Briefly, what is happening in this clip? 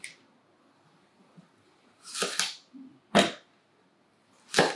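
Chef's knife cutting peeled Granny Smith apples into chunks, the blade going through the fruit and knocking on the cutting board in sharp, irregular chops, about seven loud ones with lighter taps between.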